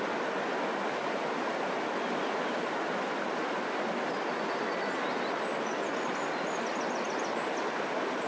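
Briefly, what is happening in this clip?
Shallow river flowing steadily over stones and around stepping stones, a constant rushing of water.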